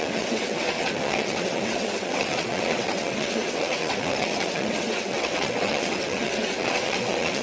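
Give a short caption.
A Bangladesh Railway diesel-hauled intercity train passing close by on the adjacent track.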